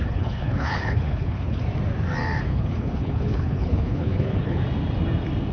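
A crow cawing twice, two short harsh calls about a second and a half apart, over a steady low background rumble.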